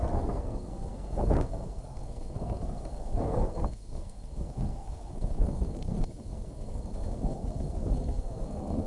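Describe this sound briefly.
Wind and road noise inside a car driving through a whiteout blizzard.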